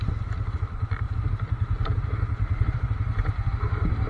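ATV engine idling with a steady low rumble, with a few faint clicks and rattles.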